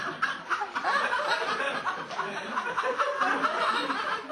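Theatre audience laughing, many voices overlapping, dying down near the end.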